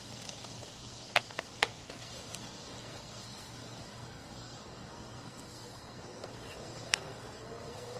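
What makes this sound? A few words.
plastic pot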